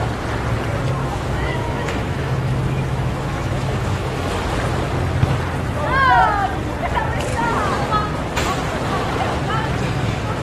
Marseille
Plage du prophète
Ambiance du matin à l'heure de l'ouverture des activités nautiques
France métropolitaine, France, 21 August 2019